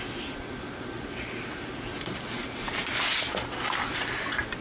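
Soft handling sounds: a brief rustle of paper sliding on a tabletop as the painted envelope is turned, with a few light clicks and taps in the second half.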